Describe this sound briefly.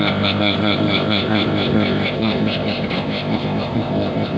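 Sport motorcycle engine running at held revs, its pitch wavering up and down as the stunt rider works the throttle.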